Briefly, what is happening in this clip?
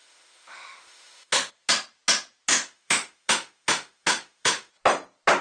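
A hammer driving nails into wooden floorboards.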